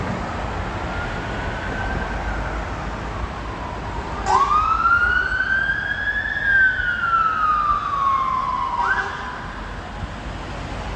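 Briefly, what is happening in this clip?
Fire engine siren in a slow rising and falling wail.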